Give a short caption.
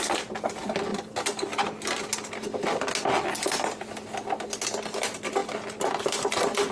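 Clear plastic blister tray crinkling and clicking as small plastic accessory swords are worked out of it, with many scattered sharp clicks.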